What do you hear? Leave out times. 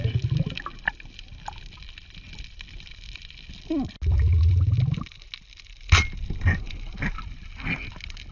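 Underwater sound of a scuba diver breathing through a regulator.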